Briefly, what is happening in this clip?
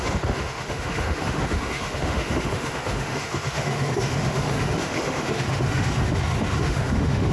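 ALCO WDG3A diesel locomotive's 16-cylinder engine chugging under power, over the steady running noise of a moving train with wheels clattering on the rail joints.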